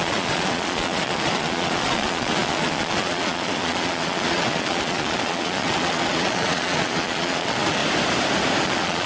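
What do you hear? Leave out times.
A small woodland waterfall cascading down rock ledges into a brook that rushes over stones: a steady rush of falling and splashing water.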